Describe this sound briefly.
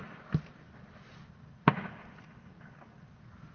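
Fireworks exploding in the sky, heard from indoors.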